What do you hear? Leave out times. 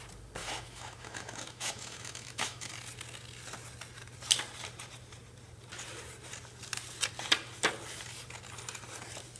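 Small scissors snipping through folded A4 paper: quiet, irregular snips with paper rustling as the sheet is turned, a few snips sharper than the rest.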